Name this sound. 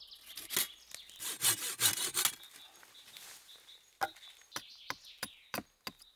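hand saw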